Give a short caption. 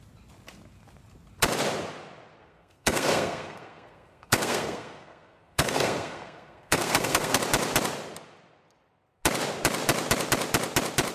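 DPMS Panther Arms Anvil AK rifle firing.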